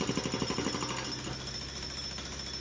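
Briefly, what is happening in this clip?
Hydraulic breaker hammer on a John Deere 50G compact excavator pounding concrete in rapid, even blows, with the excavator's engine running steadily underneath.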